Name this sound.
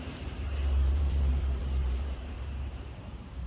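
road traffic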